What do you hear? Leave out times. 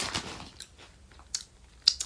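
A person chewing a mouthful of potato chips, with crisp crunches coming at irregular intervals.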